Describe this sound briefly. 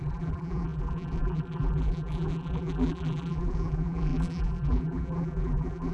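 Toshiba passenger elevator.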